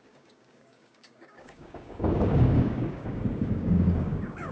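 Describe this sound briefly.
Microphone handling noise.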